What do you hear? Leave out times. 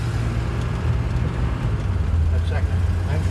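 1963 Ford Falcon's 144 cubic-inch inline six running as the car drives slowly, heard from inside the car with road noise.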